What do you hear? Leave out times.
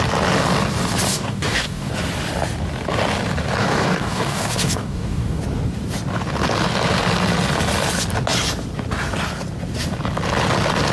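Hands squeezing, scooping and sifting powdered scouring cleanser (Ajax and Comet) in a plastic tub: soft crunching and rustling in irregular swells, with one sharp tap late on.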